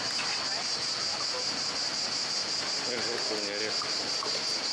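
Insects chirring steadily in a high, even pulse of about six beats a second.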